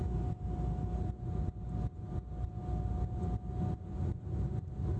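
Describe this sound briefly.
Cabin noise inside an Embraer 195 airliner in flight on approach: the steady rumble of its GE CF34 turbofan engines and the airflow.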